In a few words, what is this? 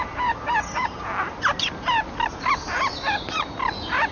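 squirrel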